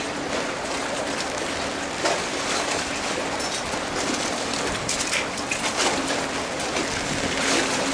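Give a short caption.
Outdoor ambience with a steady hum of distant traffic and scattered clicks.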